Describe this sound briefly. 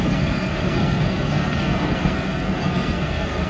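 Goods train of covered wagons rolling past, its wheels clattering over the rail joints in a steady rumble.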